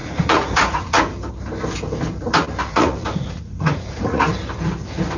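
Hand screwdriver working screws on a microwave's sheet-metal casing: irregular clicks and scrapes of metal on metal.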